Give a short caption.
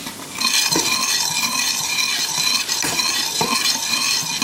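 Metal wire whisk beating a liquid spice marinade in a glass bowl, its wire loops clinking and ringing against the glass.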